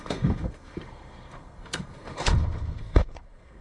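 House door being worked by its knob: latch clicks and the knocks and thumps of the door and its glass storm door opening and shutting. The loudest thump comes about two and a half seconds in, followed shortly by a sharp click.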